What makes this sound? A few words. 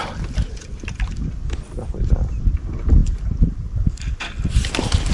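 fishing commotion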